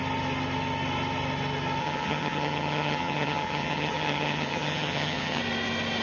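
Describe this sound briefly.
Tractor diesel engine running steadily, a constant drone with a whine on top.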